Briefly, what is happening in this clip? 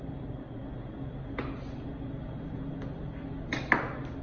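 Steady low mechanical hum of the cutting room, with a few short knocks of a knife against a plastic cutting board while beef ribeye is sliced into fillets.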